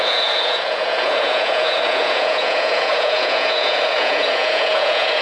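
O-gauge model trains running on the layout's track, a steady whirring rumble of wheels and motors with a faint steady hum.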